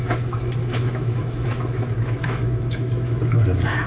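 Pot of hot pot broth bubbling steadily on the stovetop, with a constant low hum underneath and a few light clicks of chopsticks against the pot and dishes.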